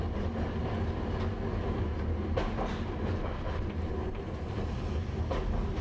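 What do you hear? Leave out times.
Hankai Tramway Mo 161-class tram running along the track, its nose-suspended (tsurikake) traction motors and gears droning steadily over the rumble of the wheels on the rails, heard from inside the car.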